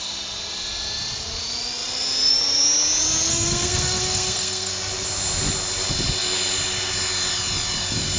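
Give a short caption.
450-size electric radio-controlled helicopter spooling up on the ground.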